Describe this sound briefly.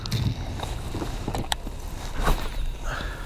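Wind buffeting the microphone on an open boat deck, a steady low rumble.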